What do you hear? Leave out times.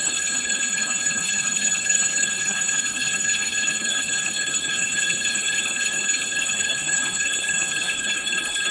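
Railway level-crossing warning bell ringing rapidly and steadily, the signal that the crossing is closed while its red lights flash.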